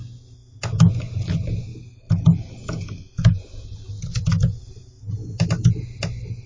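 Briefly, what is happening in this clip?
Computer keyboard and mouse being worked: irregular, scattered clicks and taps, a few at a time with short gaps between.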